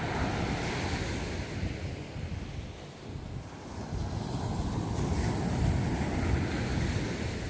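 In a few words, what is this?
ocean waves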